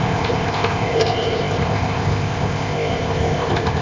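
JCB 3DX Plus backhoe loader's diesel engine running steadily under the backhoe arm's work, with a held, slightly wavering hydraulic whine over the engine's low rumble.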